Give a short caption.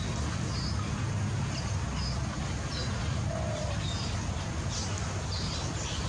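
Short, high animal chirps, about a dozen scattered through, with a few fainter lower calls, over a steady low rumble.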